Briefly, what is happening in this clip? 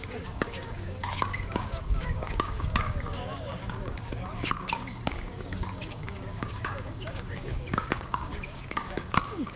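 Repeated sharp pops of hard paddles striking a plastic pickleball, coming irregularly through a rally, with voices chattering in the background.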